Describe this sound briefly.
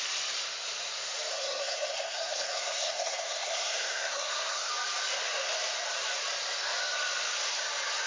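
Several battery-driven walking robot toys running together: a steady whirring hiss from their small geared leg motors.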